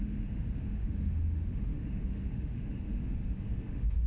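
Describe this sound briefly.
Inside the cabin of a jet airliner on final approach and landing: steady engine and airflow noise with a faint whine.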